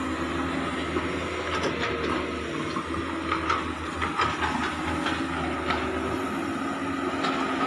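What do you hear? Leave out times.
Hydraulic excavators' diesel engines running under working load, their pitch wavering as the hydraulics work, with a few sharp knocks.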